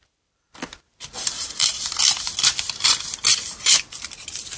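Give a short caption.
Paper rustling and crinkling as old book pages and crumpled brown packing paper are folded and pressed by hand. It comes in irregular bursts with a few short pauses.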